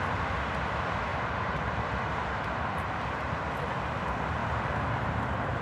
Sound of traffic from Franklin D. Roosevelt East River Drive commonly known as the FDR Drive.
Also in the background sounds from the basketball park.